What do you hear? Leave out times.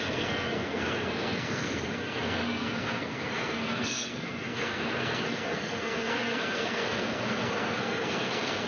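Double-stack intermodal train's well cars rolling past, a loud steady rumble of steel wheels on rail with clickety-clack over the joints. Brief high wheel squeals cut in a few times.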